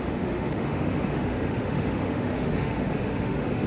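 Steady background noise, an even rush and rumble with no distinct events in it.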